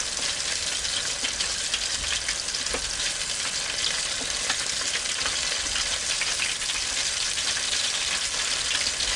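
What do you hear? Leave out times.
Chicken drumsticks deep-frying in hot oil in a stainless steel pot: a steady, dense crackling sizzle.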